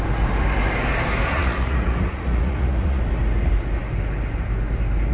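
Steady low road and engine rumble of a car driving at highway speed, heard from inside the cabin, with a brief swell of hiss about half a second in.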